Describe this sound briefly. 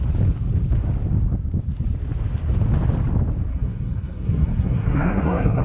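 Gusty wind blowing hard across the microphone in a steady rumble, over choppy water washing around a sailing kayak.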